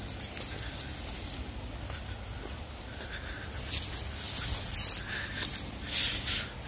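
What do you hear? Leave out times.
Footsteps pushing through dry grass and brush: irregular crackling and swishing of stems, with a steady low rumble on the microphone.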